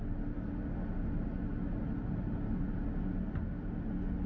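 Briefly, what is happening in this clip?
R160 subway car moving slowly through a station, heard from inside the car: a steady low rumble and hum from the running train.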